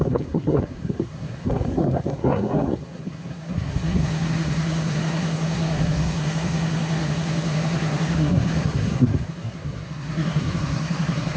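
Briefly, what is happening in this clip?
Cummins 6.7-litre inline-six turbo diesel of a Dodge Ram 5500 bucket truck running with a steady hum while it drives the hydraulics of the Altec aerial boom as the basket is raised.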